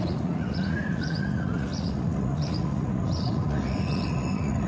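Small birds chirping: short high chirps repeated roughly every half to three-quarters of a second, with a couple of longer, lower notes, over a steady low background rumble.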